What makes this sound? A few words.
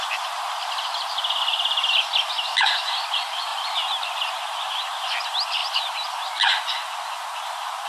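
moorhen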